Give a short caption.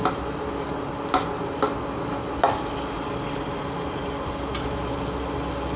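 Silicone spatula stirring chicken strips and onions in a nonstick frying pan.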